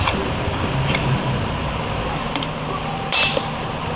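Two hammer blows on a bearing press tool about a second apart, near the end, each with a short metallic ring, driving a tight press-fit taper roller bearing onto a Torsen differential.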